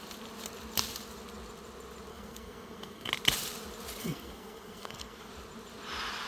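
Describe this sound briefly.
Dwarf honey bees buzzing in a steady hum around their comb, disturbed while the comb is being harvested. Scattered sharp clicks and leaf rustles sound over it.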